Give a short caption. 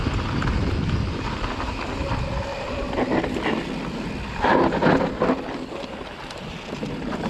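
Wind rushing over the camera microphone as a mountain bike rolls down a rocky dirt trail, with tyre noise on dirt and stones and sharp knocks and rattles from the bike.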